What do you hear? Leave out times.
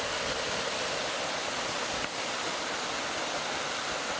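Small waterfall splashing down over mossy rocks: a steady rush of falling water.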